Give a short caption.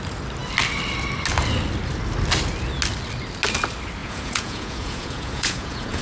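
Hens clucking while horses munch fresh cane leaves.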